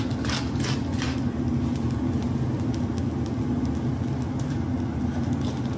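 Fried rice sizzling faintly on a hot teppanyaki griddle over a steady low mechanical hum, with a few short scratchy strokes in the first second and a half as seasoning goes on.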